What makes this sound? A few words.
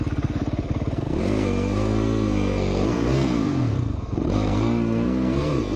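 motorcycle engine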